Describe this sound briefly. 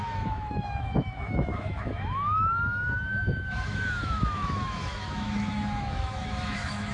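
Emergency vehicle siren wailing, rising quickly, holding.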